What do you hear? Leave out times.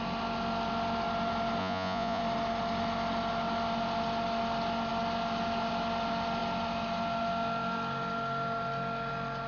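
Atta chakki stone flour mill and the 15 hp electric motor that drives it by belt, running steadily.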